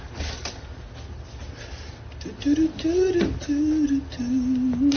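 A man humming a short tune, a few held notes stepping up and down, starting about halfway through. Before that there are only a few faint clicks.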